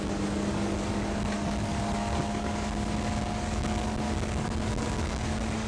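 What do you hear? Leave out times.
Mazda MX-5 race car's engine heard from inside the cockpit, held at steady high revs for long stretches at racing speed.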